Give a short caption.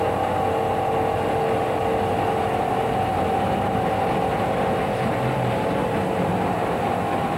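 Steady mechanical-sounding drone: a low rumble with two constant humming tones, unchanging throughout.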